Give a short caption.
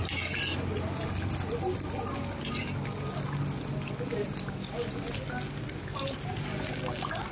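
Battered banana pieces deep-frying in a pan of hot oil: a steady sizzle and crackle with scattered sharp pops, the batter spitting hard.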